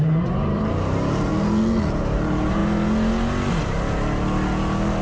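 Dodge muscle car engine under hard acceleration, heard inside the cabin: the revs climb steadily and drop twice as the automatic transmission shifts up, about two seconds in and again near the end.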